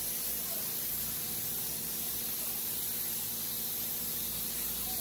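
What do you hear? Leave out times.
Gravity-feed paint spray gun on compressed air hissing steadily as clear coat is flow-coated onto a car body panel.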